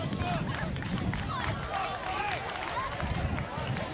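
Many overlapping children's and adults' voices calling and chattering at once, none clear enough to make out, over a steady low rumble.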